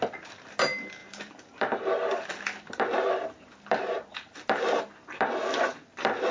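Table knife scraped across a wooden tabletop in repeated strokes, roughly one a second.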